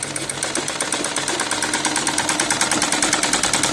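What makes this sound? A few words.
sewing machine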